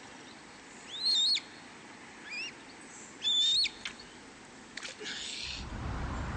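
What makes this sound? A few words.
bird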